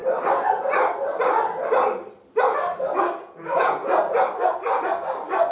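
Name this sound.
dog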